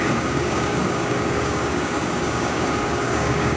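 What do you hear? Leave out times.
Steady drone of ship's engine machinery, an unchanging low rumble with a faint constant hum.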